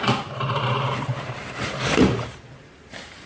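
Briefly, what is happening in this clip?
Handling noise: scattered knocks and clicks of plastic as a corrugated plastic drain hose is pushed into place through a BEKO dishwasher's plastic base frame.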